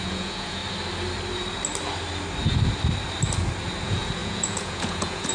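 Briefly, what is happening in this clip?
Scattered, irregular clicks of a computer mouse and keyboard.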